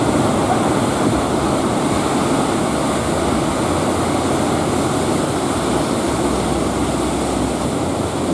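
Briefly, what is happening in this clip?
Heavy ocean surf breaking on a beach.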